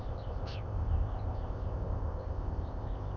Tempelhofer Feld, Berlin, Deutschland - spring morning
place revisited on a spring morning, birds, noise from the autobahn A100, a bit of wind
(SD702, DPA4060)